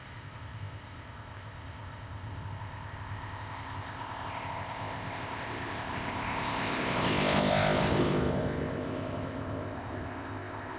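A motor vehicle's engine passing by: its steady hum grows louder to a peak about seven and a half seconds in, then fades away.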